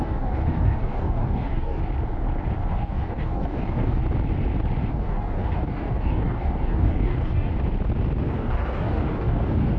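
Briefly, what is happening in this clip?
Steady rush of wind on the microphone with the engine and road noise of a Royal Enfield Himalayan single-cylinder motorcycle riding at road speed.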